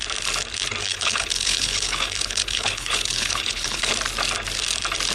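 Small 4x4 car driving over a rutted, frozen snow track: a low steady engine drone under dense, irregular clicking and rattling from the bumps.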